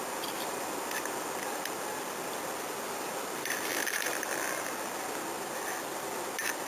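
Steady outdoor hiss with a few sharp separate clicks and a short patch of scuffling clicks about four seconds in.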